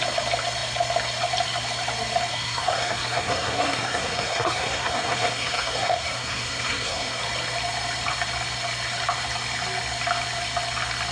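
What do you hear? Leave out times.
Bathroom sink faucet running steadily into a basin already part full of water, with hands splashing and sloshing in the water in many small irregular splashes.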